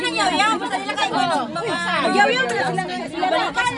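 Only speech: several people talking over one another in lively conversation.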